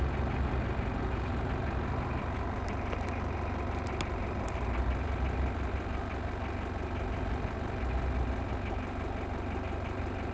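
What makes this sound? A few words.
vehicle engine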